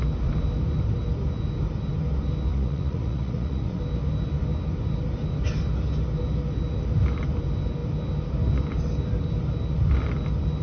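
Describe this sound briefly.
Cabin of an Airbus A319 taxiing: a steady low rumble from the jet engines at taxi power and the rolling wheels, with a faint steady hum and a few soft knocks.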